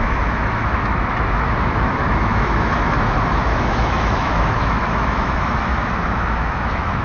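Steady city road-traffic noise, an even wash with no single passing vehicle standing out.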